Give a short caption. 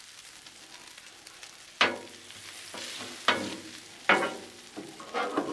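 Steak, peppers and onions sizzling on a Blackstone flat-top griddle.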